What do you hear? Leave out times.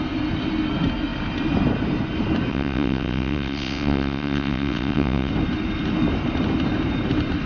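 E-cargo bike's tyres rolling over a coarse asphalt surface at around 20 km/h, a steady low rumble of road noise that grows a little louder as the bike picks up speed.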